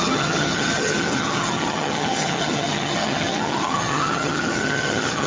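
Emergency vehicle siren in a slow wail, rising and falling twice, over the steady noise of street traffic.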